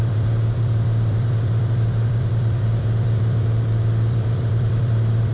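Cessna 182 Skylane's engine and propeller in flight, a steady unchanging low drone.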